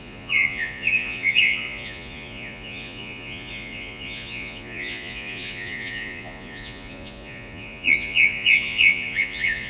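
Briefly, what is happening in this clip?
Small songbirds chirping and singing in a steady stream of quick, high notes.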